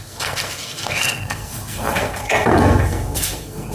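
Tabletop handling sounds: faint clicks and a brief squeak as a plastic bottle cap is screwed shut, then a louder scrape with knocks from about two and a half seconds in, as a spoon goes into a plastic bowl of damp sand-and-sawdust paste.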